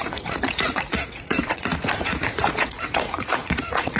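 A dog licking the plastic nozzle of a spray bottle, a quick, irregular run of small tongue-and-mouth clicks.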